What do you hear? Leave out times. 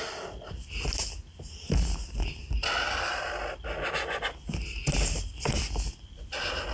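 A marker scratching across paper in short strokes, with several sharp taps and knocks on the table in between.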